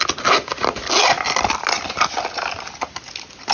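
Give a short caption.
Glossy glitter slime squeezed and kneaded by hand, giving irregular sticky crackles, clicks and small pops.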